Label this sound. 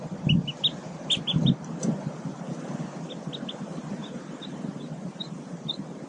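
duckling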